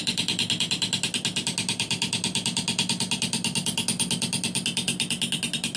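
Hand engraving: a small hammer striking a chisel held against a brass lighter case, in fast, even taps about ten a second.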